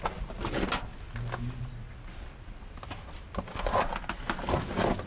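Irregular footsteps scuffing and crunching on loose rock and gravel in a mine tunnel, with scattered sharp knocks, the loudest about half a second in and around three and a half seconds in. A brief low hum is heard twice.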